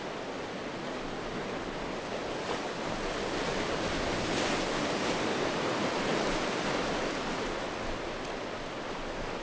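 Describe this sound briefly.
Sea waves washing onto a stony shore.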